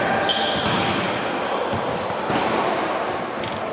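Futsal play on an indoor court: the ball bouncing and being struck, with players' voices in the background. A short high-pitched tone sounds a little under half a second in.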